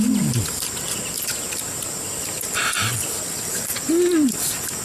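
Short, low hummed "mmm" sounds of people savouring food as they eat, one at the start and another about four seconds in, with scattered light clicks between them.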